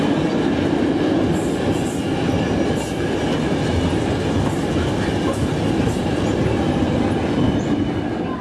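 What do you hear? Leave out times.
Container wagons of a long intermodal freight train rolling past at speed: a steady rumble and clatter of wheels on the rails, with faint high wheel ringing.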